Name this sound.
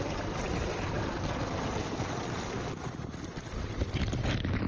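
water outflow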